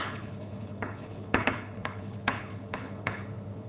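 Writing on a lecture board: a quick, uneven run of sharp taps and short scratchy strokes as symbols are written.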